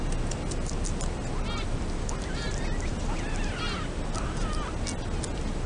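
Guinea pigs squeaking in a string of short, bending chirps for about three seconds from about one and a half seconds in, with a few sharp clicks.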